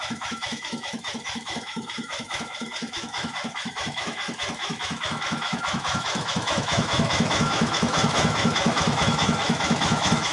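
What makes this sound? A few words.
diesel engine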